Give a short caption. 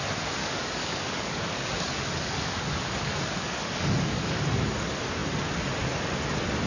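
Steady rain falling.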